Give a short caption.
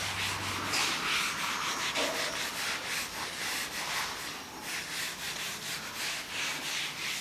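A duster being rubbed hard across a whiteboard, wiping off marker writing in quick, repeated back-and-forth strokes.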